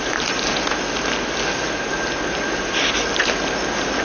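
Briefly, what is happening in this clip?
Tasmanian devils scuffling and feeding at a carcass: soft rustling and tearing in the undergrowth.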